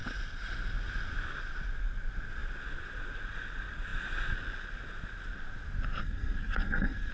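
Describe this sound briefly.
Wind and sea rushing past a sailing yacht under way.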